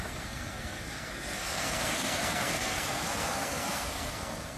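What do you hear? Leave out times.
Small sea waves breaking and washing up a sandy beach.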